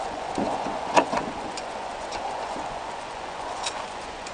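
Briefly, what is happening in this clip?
Throwing knives being pulled out of a wooden plank target and handled, with a few light metallic clicks as they knock together.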